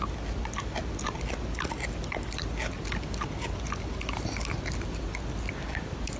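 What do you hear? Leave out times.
A corgi gnawing and chewing on a chew treat held between its paws: a stream of faint, irregular crunches and clicks.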